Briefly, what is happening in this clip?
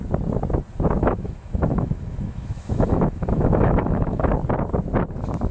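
Wind buffeting the microphone in irregular gusts, with a low rumble underneath.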